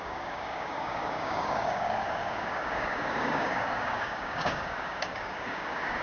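Steady outdoor background noise, a constant hiss-like wash with no clear source, broken by two sharp clicks about half a second apart roughly four and a half seconds in.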